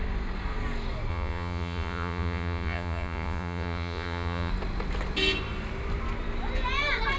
South Station Road, Shanghai - on the road
Traffic Sound, Line through a variety of shops, Binaural recording, Zoom H6+ Soundman OKM II
Shanghai, China, 26 November 2013